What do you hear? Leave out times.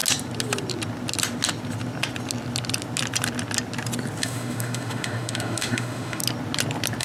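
Hard plastic parts of a transformable robot figure clicking and snapping as they are worked by hand and pressed together: a string of irregular sharp clicks.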